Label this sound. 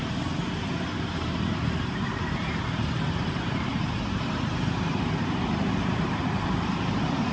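engine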